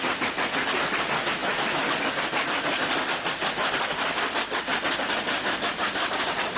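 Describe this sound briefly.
Two steam locomotives, NSWGR 36 class 4-6-0 No. 3642 and 59 class 2-8-2 No. 5910, double-heading up a steep grade and working hard.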